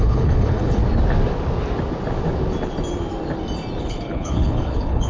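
Steady low rumble of wind buffeting the microphone mixed with the Possway T3 electric skateboard's 4-inch rubber wheels rolling over rough, cracked asphalt, easing somewhat after about two seconds.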